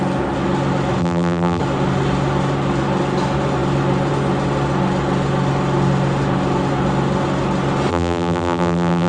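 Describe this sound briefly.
A steady, unchanging low machine hum made of several fixed tones, with a faint hiss above it.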